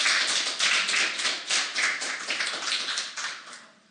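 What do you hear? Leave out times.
Applause.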